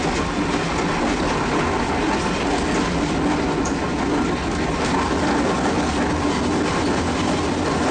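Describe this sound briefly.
Tosaden streetcar running along its street track, heard from inside the car: a steady rumble of motors and wheels on the rails.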